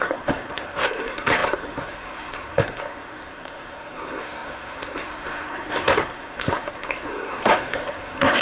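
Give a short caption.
A cardboard parcel being cut open with a knife and unpacked.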